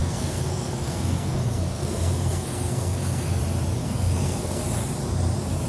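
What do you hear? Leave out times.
Gravity-feed spray gun hissing as it sprays black water-based paint in passes, the air hiss varying in strength as it goes. Under it runs the steady low hum of the paint booth's fans.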